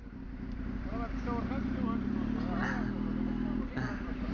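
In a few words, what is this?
motorcycle engine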